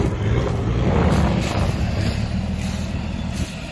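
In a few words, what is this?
car engine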